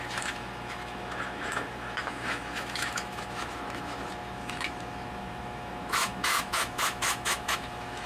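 Cloth rag rubbed along a metal bolt in gloved hands: light rustling at first, then about eight quick wiping strokes, around five a second, near the end.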